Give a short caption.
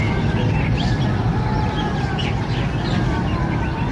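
Birds chirping and calling, with scattered sharp clicks, over a steady low rumble.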